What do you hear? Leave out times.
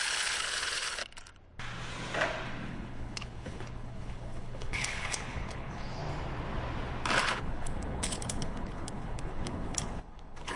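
Engine reassembly work: metal parts and hand tools clicking and knocking over a steady low hum.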